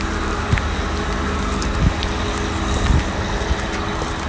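Wind rumbling on the microphone outdoors, with a faint steady low hum underneath and a few soft thumps.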